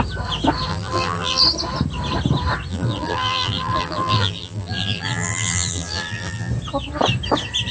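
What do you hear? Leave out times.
Rhode Island Red chickens clucking in their coop, over a steady run of short high chirps and a few sharp taps.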